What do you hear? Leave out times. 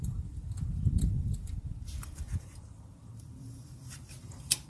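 Ratchet wrench with a socket run down on the lower ball joint nut.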